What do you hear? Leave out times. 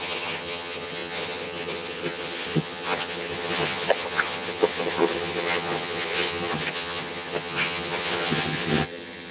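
1/12-scale 3D-printed 4x4 RC car driving over dry leaf litter: the tyres crunch leaves and twigs with many small cracks, over a steady motor whine.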